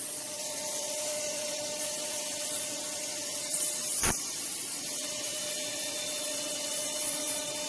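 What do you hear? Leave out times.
CNC wood router with air-cooled 4.5 kW spindles working a wooden door panel.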